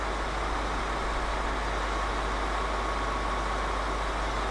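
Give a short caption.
Diesel engines of a JR Hokkaido KiHa 261 series 5000-subseries express railcar idling steadily while the train stands waiting.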